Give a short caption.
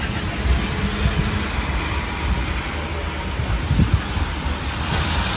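City street traffic passing, a steady low rumble with a few swells as vehicles go by.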